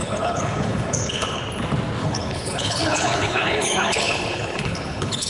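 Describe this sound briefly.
Basketball game on a wooden court in a large indoor hall: the ball bouncing as it is dribbled and passed, players' running feet and shouted calls, all echoing in the hall.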